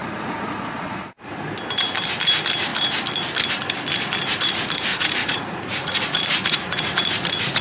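Glass plant mister with a metal pump top worked in quick repeated strokes, each a short spritz of spray, in two runs with a brief break about five seconds in.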